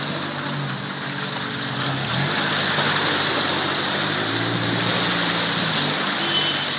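A 4x4's engine working under load, its revs rising and falling, over a steady rushing noise.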